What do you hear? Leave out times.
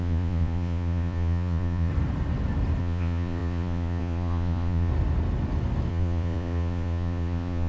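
Steady low outdoor rumble of wind on the microphone and distant engines, with a faint hum.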